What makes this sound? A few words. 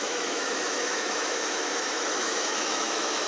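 hair dryer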